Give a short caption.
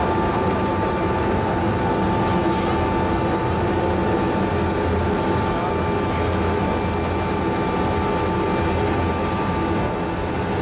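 Steady machinery drone on a ship's deck: a broad rumble with a constant high whine.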